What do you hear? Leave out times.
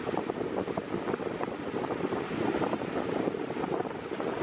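Mondial Maxi Power 40 cm 140 W fan running on its medium speed, a steady rush of air and motor noise.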